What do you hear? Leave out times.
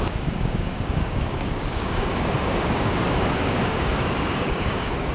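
Gulf surf breaking and washing up the beach, under steady wind buffeting the microphone.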